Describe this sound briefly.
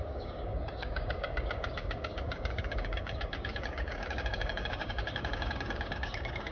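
White storks clattering their bills at their nests.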